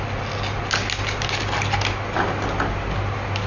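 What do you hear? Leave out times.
Coffee sachet crinkling and crackling as it is handled, with scattered sharp clicks.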